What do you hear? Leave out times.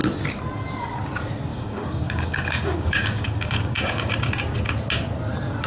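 Small screwdriver tip scratching and clicking on an LED bulb's circuit board, scraping clean the pad of a faulty LED before it is soldered.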